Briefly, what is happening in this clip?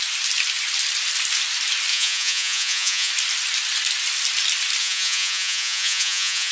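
Steady patter of rain: an even hiss full of fine crackles, with no low rumble.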